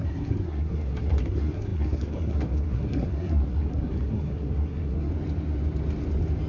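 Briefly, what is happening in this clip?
Steady low rumble of a coach bus heard from inside its passenger cabin, a constant drone with a few steady humming tones above it.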